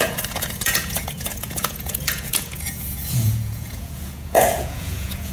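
A steel knife and an aluminium pressure-cooker pot knocking against each other and a steel plate: about half a dozen sharp metal clinks, with a fuller knock near the end, as the set pudding is cut and tipped out in pieces.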